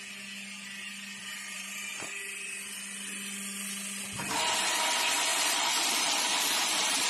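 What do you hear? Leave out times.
Automatic chain link fence making machine running: a steady motor hum with a higher whine.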